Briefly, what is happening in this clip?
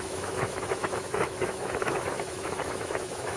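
Wind rushing and buffeting over the microphone of a camera carried on a motorcycle at motorway speed, with the bike's engine and road noise running steadily beneath.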